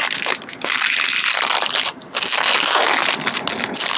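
Clear plastic wrapper crinkling and crackling as a pen is worked out of it, in two stretches with a short pause about two seconds in.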